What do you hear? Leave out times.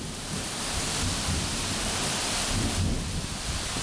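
Thunderstorm: steady rain pouring down.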